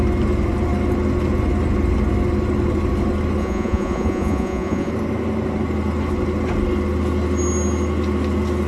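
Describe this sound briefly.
Cat 305.5 mini excavator's diesel engine running steadily while the arm and bucket work through brush.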